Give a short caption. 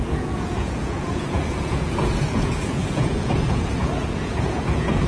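Electric train running along the track.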